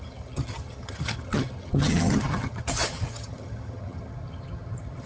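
A disc golfer's tee throw: quick steps and the swing of the throw on the tee pad, loudest about two seconds in, with a few lighter steps around it. A steady low rumble of wind on the microphone lies underneath.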